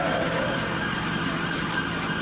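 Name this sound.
siren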